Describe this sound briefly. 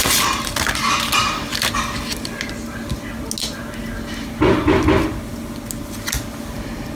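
Small clear stamps being peeled off their thin plastic backing sheet: irregular crinkling of the plastic with scattered small clicks and taps.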